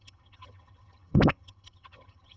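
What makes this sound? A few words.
chime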